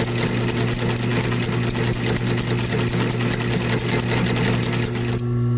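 Industrial sewing machine stitching at speed, a rapid even clatter of needle strokes over the steady hum of its motor. The stitching stops about five seconds in, while the motor keeps humming.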